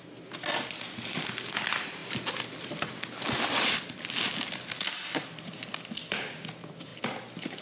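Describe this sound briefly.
Plastic packing tape being picked at, peeled and torn off a heavily taped parcel, crinkling and crackling in irregular bursts, with a knife slitting through the tape wrap.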